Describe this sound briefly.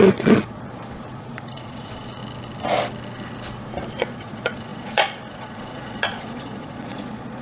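Sliced, sugar-coated apples being tipped from a glass mixing bowl into a glass baking dish.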